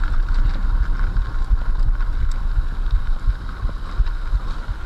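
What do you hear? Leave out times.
Mountain bike riding a rough, frozen, snowy forest track, with heavy wind buffeting on the handlebar camera's microphone and the rattle of the bike.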